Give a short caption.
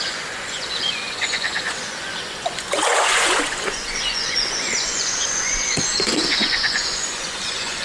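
Riverside outdoor ambience with songbirds chirping and singing throughout.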